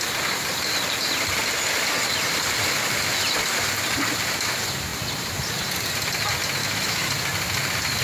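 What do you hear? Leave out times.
Wind through a bamboo grove: the leaves rustle steadily, with scattered short high-pitched squeaks and an occasional sharp crack from the stems.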